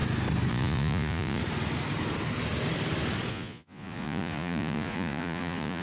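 Road traffic going by outdoors: a steady rush of passing cars, a little louder about half a second in. The sound cuts out for an instant about three and a half seconds in and comes back.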